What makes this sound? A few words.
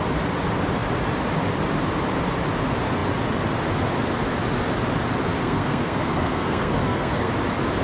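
river rapids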